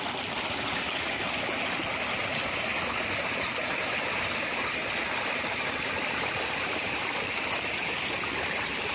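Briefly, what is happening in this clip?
Small woodland stream flowing over stones and fallen branches: a steady, even trickling rush of water.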